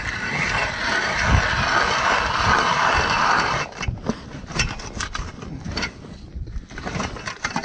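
Hand ice auger's blades grinding into thin, clear ice: a steady scraping for about four and a half seconds, then irregular crunches and clicks of ice chips as the bit keeps turning.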